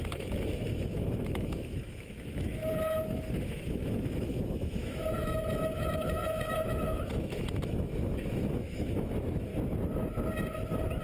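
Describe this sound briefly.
Wind buffeting the camera microphone and a mountain bike's tyres rumbling over a rocky dirt trail on a descent.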